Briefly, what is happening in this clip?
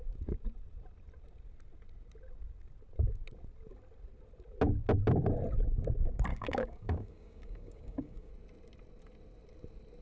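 Underwater sound through an action camera's housing as a spearfisher dives.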